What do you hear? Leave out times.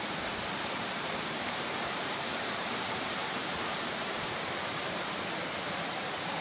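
Steady, even rushing noise of outdoor ambience.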